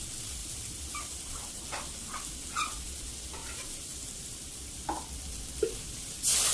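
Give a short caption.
Chopped vegetables and instant noodles sizzling in an aluminium kadai, with a few light clicks.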